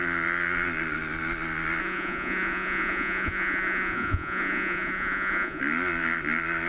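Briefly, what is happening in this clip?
Off-road motorcycle engine running under throttle while riding, its revs rising and falling.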